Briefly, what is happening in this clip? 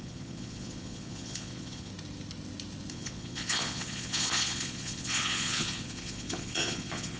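Bread and beef rib frying in a pan with a low, steady sizzle.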